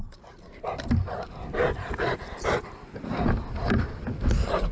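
Rottweiler panting close by, in irregular breathy huffs.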